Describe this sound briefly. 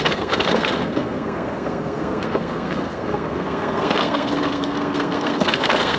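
E-bike rolling along a rough dirt trail, its tyres crunching over stones and twigs with scattered clicks and crackles.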